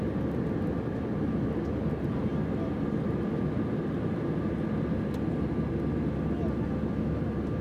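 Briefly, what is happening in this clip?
Steady cabin noise of an Airbus A321-211 in flight, heard at a window seat over the wing: an even roar of airflow and its CFM56-5B engines, with faint steady tones on top.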